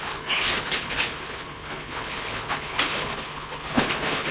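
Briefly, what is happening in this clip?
Two wushu fighters sparring and grappling: scuffs, thuds and cloth rustling as they strike and clinch.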